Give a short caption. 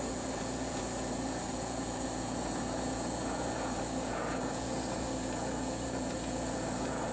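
Glassworking bench torch flame hissing steadily as glass is heated in it, over a steady hum.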